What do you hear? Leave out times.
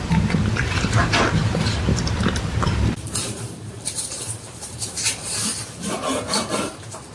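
Cats chewing and tearing raw meat scraps in a clay dish, with many small wet clicks.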